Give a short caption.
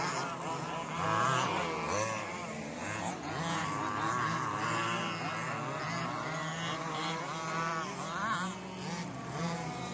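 Several radio-controlled 2WD Baja buggies racing, their small petrol engines revving up and down over one another as they accelerate and brake around the track.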